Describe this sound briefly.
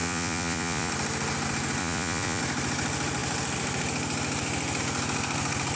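Diesel engine driving a flat-die pellet mill, running steadily under load as the mill presses biomass into pellets, with a fast, even firing beat over a broad mechanical noise.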